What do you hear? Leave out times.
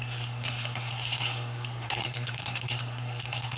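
Typing on a computer keyboard: irregular key clicks in short runs, over a steady low hum.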